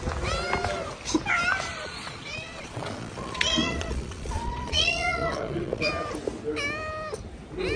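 Cats meowing over and over, roughly one short meow a second, some calls higher-pitched than others.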